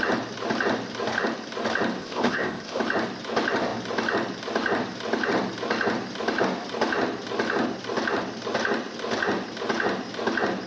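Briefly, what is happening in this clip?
Through-hole auto insertion machine running.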